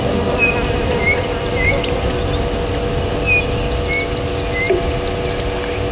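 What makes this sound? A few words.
bird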